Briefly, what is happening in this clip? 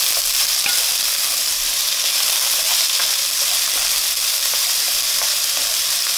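Chopped onion, jalapeño and green onion sizzling steadily in hot olive oil in a nonstick wok on medium heat. A spatula stirs them, scraping and ticking against the pan.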